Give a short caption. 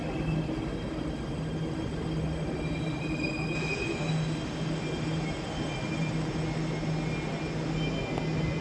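MRT Jakarta 1000 Series electric metro train running slowly along the platform as it comes to a stop. A steady low rumble and hum, with faint high whining tones that come and go.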